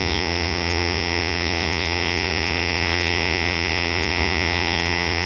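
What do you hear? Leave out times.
Steady chorus of calling insects: a continuous high buzz in two bands.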